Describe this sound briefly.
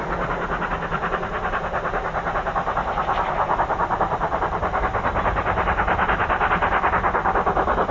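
GWR pannier tank steam locomotive No. 7714 working hard, with a rapid run of exhaust beats.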